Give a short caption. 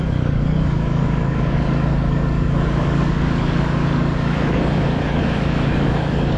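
Royal Enfield Classic 350's single-cylinder engine and stock exhaust running steadily while ridden, the engine note climbing and dropping back several times.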